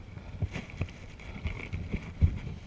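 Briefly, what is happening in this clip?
Choppy shallow water sloshing around a wading angler, with wind on the microphone and a few low thumps.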